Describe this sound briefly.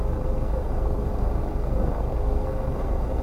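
Steady low hum of a car idling, heard from inside the cabin.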